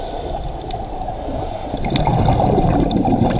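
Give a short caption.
Scuba regulator breathing underwater.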